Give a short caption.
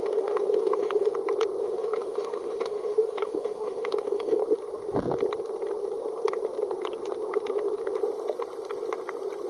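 Underwater sound picked up by a camera submerged over a rocky seaweed reef.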